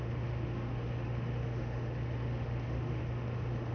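Small electric motor running with a steady low hum and a faint hiss.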